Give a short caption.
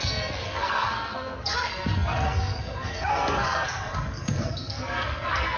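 Volleyball rally in an echoing gymnasium: a few sharp hits of the ball against hands and floor.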